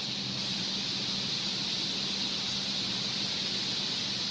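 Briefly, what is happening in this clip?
A large flock of birds gathering in a tree to roost, hundreds of high calls merging into one dense, continuous chatter.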